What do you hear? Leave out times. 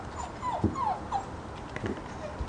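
Labrador puppies whining and yipping in play.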